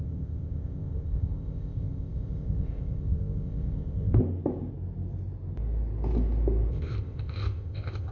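A small bottle and its white plastic screw cap being handled: two sharp clicks a little under four seconds in, then a run of scraping and clicking as the cap is twisted open, over a steady low hum.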